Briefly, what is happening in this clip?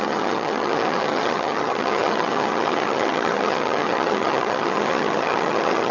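Steady engine drone mixed with rushing water noise, unchanging in level throughout.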